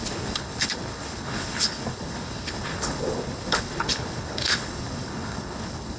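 Sheets of paper being turned and handled, with scattered short crackles and small clicks in a quiet room; the loudest crackle comes about four and a half seconds in.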